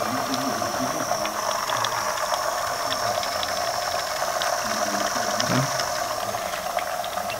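Small DC-motor peristaltic pump running steadily with a high whine and light clicking, pumping liquid through a plastic tube; the liquid streams into a plastic cup.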